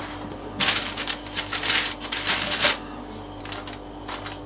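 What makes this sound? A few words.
baking paper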